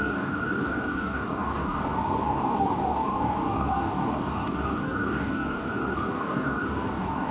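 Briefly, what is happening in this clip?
Fire engine's siren wailing.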